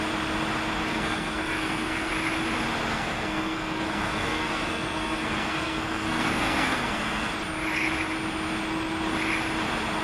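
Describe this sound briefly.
Jet ski engine running steadily while under way, over the rush of water, with a few brief louder hisses now and then.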